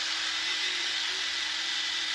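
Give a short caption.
Ryobi cordless drill spinning a nylon wire brush wheel against wood: a steady motor whine under a loud, scratchy scrubbing of bristles sanding the carved table legs.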